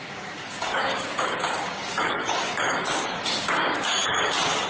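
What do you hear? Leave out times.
Table tennis rally.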